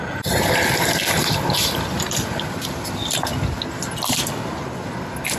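Prawn heads and shells tipped from a bowl into boiling stock in a wok: a few soft plops and splashes, about four in the first four and a half seconds, over the faint steady bubbling of the stock.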